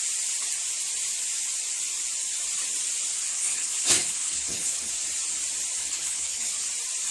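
Hot oil sizzling steadily as chana dal vadas deep-fry in a kadai. There is a brief sharp knock about three and a half seconds in.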